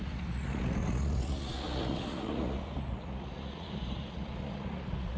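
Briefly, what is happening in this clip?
Road and wind noise of a car driving on a motorway.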